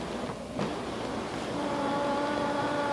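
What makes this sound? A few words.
recliner motor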